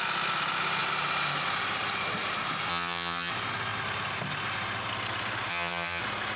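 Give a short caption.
Massey Ferguson 260 tractor's diesel engine running steadily under the heavy load of a soil-laden trolley, working hard enough to lift the front wheel. The engine note shifts up and down a few times as the load changes.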